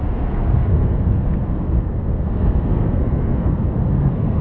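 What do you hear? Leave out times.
Wind buffeting the microphone during a paraglider flight.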